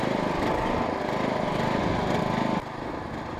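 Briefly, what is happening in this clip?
Riding lawn mower engine running hard under load, its pitch rising and falling, as the mower bogs in deep mud with its rear tire spinning. The sound breaks off abruptly at a few points.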